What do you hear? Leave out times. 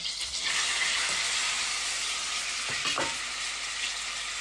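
Raw beef cubes dropping into hot melted butter in a stainless steel pot.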